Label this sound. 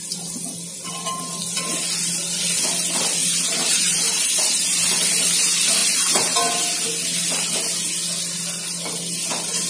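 frying food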